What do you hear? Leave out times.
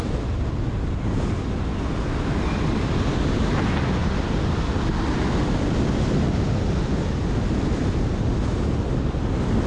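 Steady low road rumble of a car driving along, tyre and engine noise blended, with wind buffeting the microphone.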